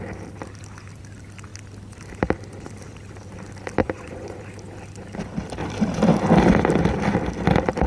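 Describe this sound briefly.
Underwater sound heard through an action camera's waterproof housing: water moving.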